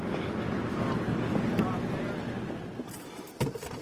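Steady wind and outdoor noise while walking with the camera. About three seconds in, it gives way to a few sharp clicks and a knock inside the parked car, with keys jangling.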